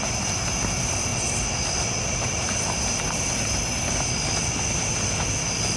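Steady high-pitched chorus of insects such as crickets, over a low steady rumble, with a couple of faint soft knocks.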